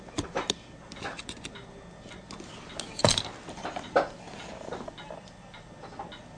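Irregular small metallic clicks and taps as pliers and fingers work the brass-cased rotary control switch on the electric blanket controller's circuit board; the sharpest click comes a little under three and a half seconds in.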